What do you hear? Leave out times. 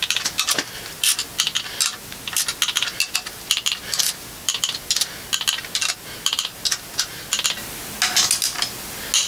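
Hand ratchet clicking in quick runs as the valley pan cover bolts are run down into the engine block, with occasional metal clinks of the tool.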